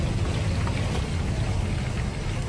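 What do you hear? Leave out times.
Chicken deep-frying in a kadai of hot oil, the oil bubbling and sizzling steadily over a steady low rumble.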